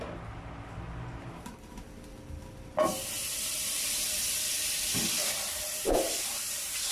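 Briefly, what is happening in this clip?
A kitchen knife chopping ginger on a plastic cutting board.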